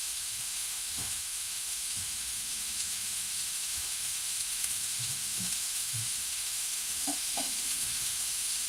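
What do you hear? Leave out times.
Chopped root vegetables, onions and leeks frying in a large roasting pan: a steady sizzle with scattered small pops, slowly growing louder.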